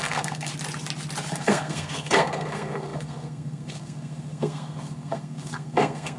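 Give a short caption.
Plastic toiletry bottles and other bathroom items being picked up, moved and set down on a windowsill and counter during cleaning: scattered knocks and clacks, a couple of them louder, over a steady low hum.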